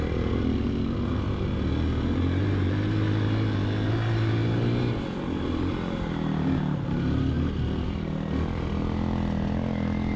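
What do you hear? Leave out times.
Motorcycle engine running under way, its pitch rising and falling with the throttle.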